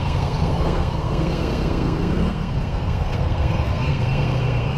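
Motorcycle engines running in street traffic as a steady, heavy low rumble. About two seconds in, an engine's pitch rises and falls as it revs.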